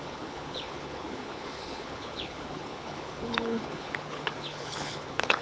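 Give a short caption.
Outdoor ambience: a steady hiss of running water.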